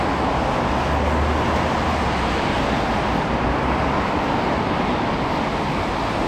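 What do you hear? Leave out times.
Vehicle noise.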